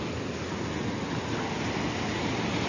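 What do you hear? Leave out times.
Ocean surf breaking and washing up over the sand at the water's edge, a steady rushing of waves.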